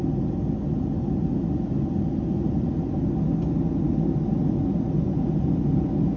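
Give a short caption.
Jet airliner cabin noise in flight: a steady low roar of the engines and rushing air, with a faint steady hum over it.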